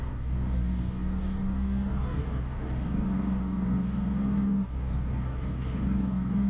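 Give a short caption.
Kenworth K200 cabover truck's Cummins diesel engine running as the truck drives away, its note rising and dropping in steps through gear changes.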